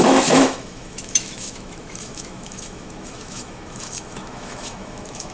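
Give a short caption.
Hands patting and pressing raw ground-meat mixture into a loaf in a glass baking dish: soft, faint squishing and patting.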